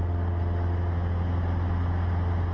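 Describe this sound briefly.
Cessna 150's four-cylinder Continental O-200 engine and propeller running steadily in flight, a constant low drone heard inside the small cabin.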